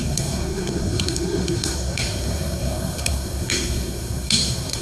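Small, light clicks and ticks as a plastic electrical plug and its wire are handled and worked in the fingers, a few sharp clicks scattered irregularly.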